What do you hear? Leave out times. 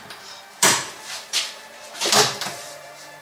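Hand blows knocking a carpeted trim panel's push-in clips home into a VW Caddy's rear door.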